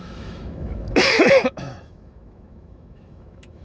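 A man coughs hard once, about a second in, with a short second catch of breath just after, over the steady low rumble of the lorry cab on the move.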